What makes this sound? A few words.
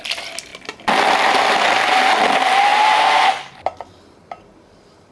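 blender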